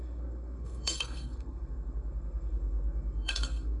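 A metal spoon clinks twice against a bowl, about a second in and again near the end, as marinade is scooped out to spoon over salmon.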